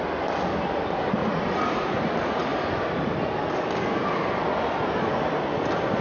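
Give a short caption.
Badminton rally: sharp clicks of rackets striking the shuttlecock and shoes squeaking on the court, over a steady murmur of hall crowd.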